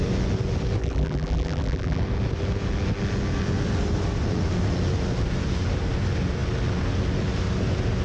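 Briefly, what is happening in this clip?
Motorcycle engine running hard at high revs.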